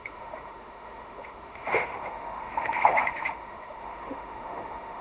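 Water splashing as a caught fish is handled in a landing net at the pond's surface: one sharp splash about one and a half seconds in, then a short flurry of splashes about a second later.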